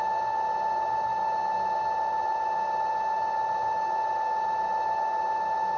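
Hwacheon Hi-TECH 650AL CNC lathe rough-boring the inside of a workpiece with a long boring bar: a steady high whine over a hiss of cutting. Near the end the sound changes abruptly as the upper hiss and tone drop out.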